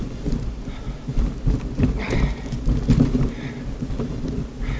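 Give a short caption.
Bicycle riding over a rough, muddy dirt track: a low, uneven rumble from the tyres and frame, with frequent small rattles and knocks over the bumps.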